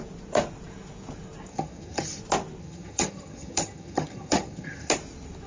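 A metal fork pricking holes in rounds of risen bread dough on a dark baking pan, the tines clicking sharply against the pan with each jab: about ten irregular clicks, roughly two a second.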